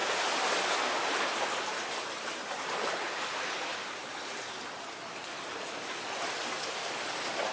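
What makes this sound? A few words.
waves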